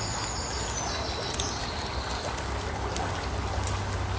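Steady rush of flowing river water, with a few faint clicks from hot coals being shifted with wooden tongs.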